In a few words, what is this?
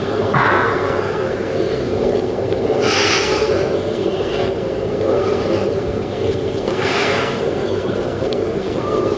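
breathing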